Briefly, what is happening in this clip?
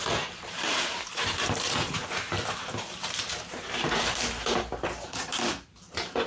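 Cardboard mailer box being opened and its contents handled: irregular rustling, scraping and tearing of cardboard and packing, with a few sharp knocks.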